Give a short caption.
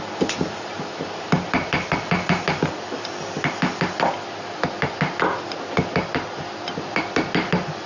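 Long chisel blade driven by hand into a rotten tree stump, chopping and breaking out the decayed wood.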